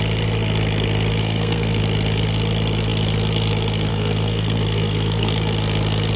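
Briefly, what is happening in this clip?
Massey Ferguson 240 tractor's three-cylinder diesel engine running steadily under load while it pulls an implement through a flooded field.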